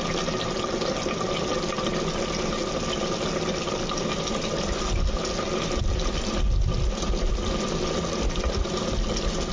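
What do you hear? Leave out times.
Prawn and taro curry bubbling in an aluminium pot as the masala is cooked down with a little added water, over a steady hum.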